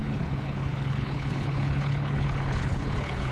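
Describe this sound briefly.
Autocross special race car's engine running at low, steady revs as the car rolls slowly over the dirt track.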